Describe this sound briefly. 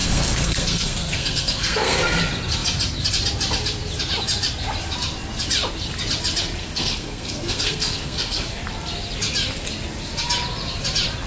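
Red junglefowl moving about with wings flapping and many scattered small clicks and scratches.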